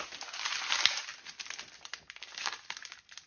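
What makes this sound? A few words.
plastic bag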